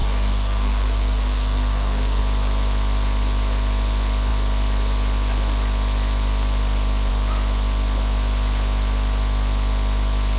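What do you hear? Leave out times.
Steady electrical mains hum and buzz with a layer of hiss, unchanging throughout.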